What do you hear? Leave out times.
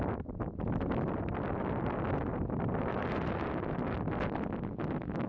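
Gusty wind buffeting the microphone, a loud, continuous rumbling rush that rises and falls with the gusts.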